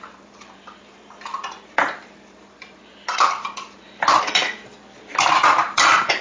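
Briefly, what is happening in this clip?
Eggs knocked against the rim of a stainless steel mixing bowl to crack them.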